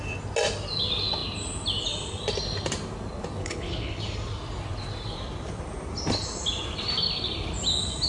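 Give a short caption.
Forest birdsong in the background, coming in repeated phrases. A few sharp knocks and clicks from camping gear being handled and hung up inside a stick shelter.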